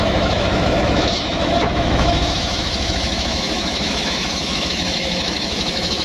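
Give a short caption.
Homemade engine-driven circular sawmill ripping a teak log lengthwise: the blade cuts steadily through the wood over the running engine. The cutting sound dips briefly a couple of times.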